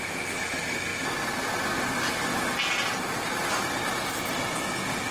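Steady machinery noise with a faint high whine, and two short knocks about two and a half and three and a half seconds in.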